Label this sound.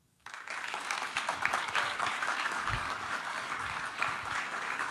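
applause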